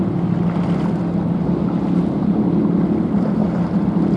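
Cement carrier's engine giving a steady low hum as the ship passes close, over wind noise on the microphone and the wash of water.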